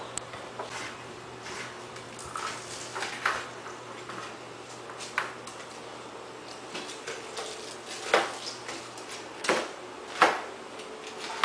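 Kitchen knives knocking on cutting boards as vegetables are cut by hand, in scattered, irregular single strokes, with a few louder knocks in the second half.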